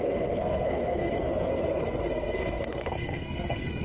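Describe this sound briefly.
HH-60 Pave Hawk helicopter's turbine engines and rotor running steadily in a hover, heard through the open cabin door, with a steady high whine over the rushing noise.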